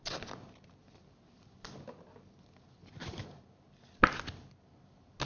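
Trading card being slid into a clear plastic sleeve and handled: about six short plastic rustles and scrapes, the loudest a sharp one about four seconds in.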